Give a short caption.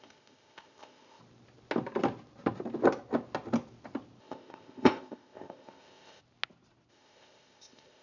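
Plastic knocking and clattering as the white plastic fan housing of a Zehnder ComfoAir 200 heat recovery ventilator is handled and fitted back into the unit.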